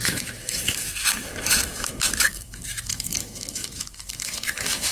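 Paper band being torn and pulled off a spool of braided linen ribbon: faint, scattered tearing and rustling with small clicks, a sharper one about two seconds in.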